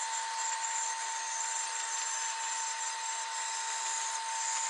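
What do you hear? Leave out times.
Electric power tool running steadily on wood, with a constant whine and a rasping hiss from the work.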